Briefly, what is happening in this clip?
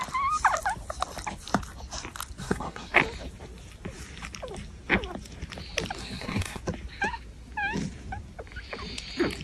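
Five-day-old puppies suckling at their mother.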